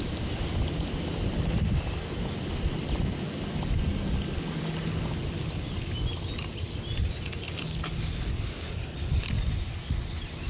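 Insects chirping in a steady, high, pulsing trill, over a low rumble of wind on the microphone, with a few sharp clicks near the end.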